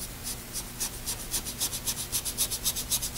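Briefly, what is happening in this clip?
Large flat paintbrush scrubbing acrylic paint onto canvas.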